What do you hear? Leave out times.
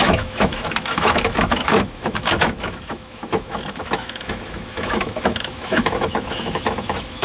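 Saturn SL2 plastic centre dash trim being handled and pressed back into place.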